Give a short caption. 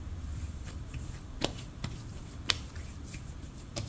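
Hands kneading, folding and patting a ball of pizza dough on a marble countertop: faint soft slaps and rustles.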